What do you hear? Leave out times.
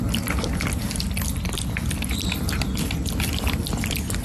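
Several cats eating cat food from plates, a steady run of small wet chewing and smacking clicks.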